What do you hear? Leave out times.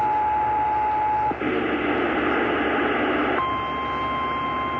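AM radio receiving an Emergency Alert System broadcast over steady static hiss: two short warbling data bursts of the EAS header.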